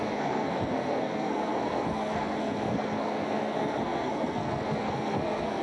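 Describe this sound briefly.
Hurricane-force wind with wind-driven rain and spray: a loud, steady rushing noise with no letup, and a steady low hum underneath.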